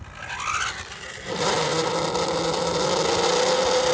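Electric radio-control car motor whining, building up over the first second and a half and then holding a steady, slightly wavering whine over road and tyre noise.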